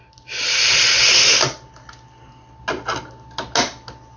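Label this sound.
DVD player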